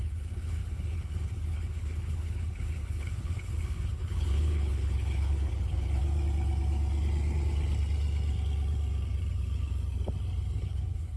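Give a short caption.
Rock buggy's engine running under way, with a strong low engine note.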